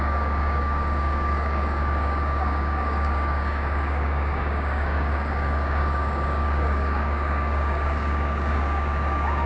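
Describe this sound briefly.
Fire truck engines running steadily at close range: a constant deep rumble with a steady high whine over it.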